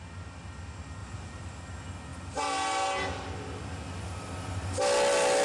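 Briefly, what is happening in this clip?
Union Pacific diesel locomotive's Nathan K5LLA five-chime air horn.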